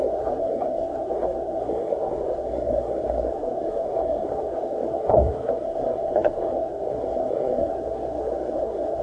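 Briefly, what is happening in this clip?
Scattered clicks and knocks of a hand driver against the pickup's tail light and bed pillar while the tail lamp is being removed.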